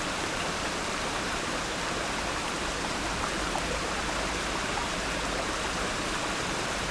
Pakruojis, Lithuania, under the bridge
waterflow under the stony bridge